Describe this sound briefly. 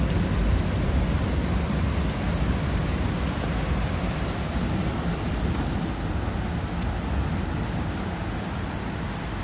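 Heavy rain falling steadily onto pavement and a wide puddle of standing water, with a low continuous rumble underneath.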